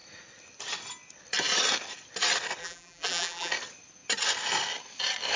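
Metal hoe blade scraping and digging through ash, charcoal and sandy earth in a burnt-out fire pit, in about six or seven separate strokes roughly a second apart, each starting sharply.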